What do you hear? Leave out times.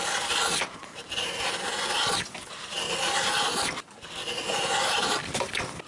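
Stanley No. 50 combination plane with a beading cutter taking repeated strokes along the corner of a wooden board.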